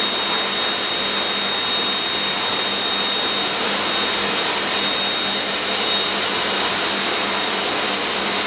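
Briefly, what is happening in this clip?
Electric dog-grooming machine running steadily: a constant rush of air from its motor with a thin high whine held throughout.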